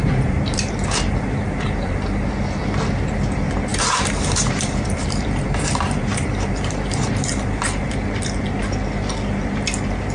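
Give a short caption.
Close-miked chewing and mouth sounds: scattered soft crunches and clicks over a steady low hum.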